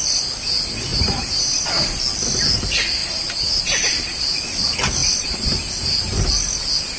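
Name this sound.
insects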